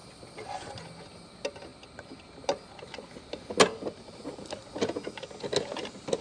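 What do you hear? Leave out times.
Thin sheet-metal cover of an RV water heater's ignition control board being handled and pushed into place over the board, giving irregular light metallic clicks and taps.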